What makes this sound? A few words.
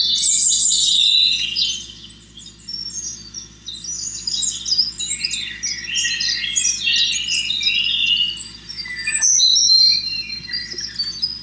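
bird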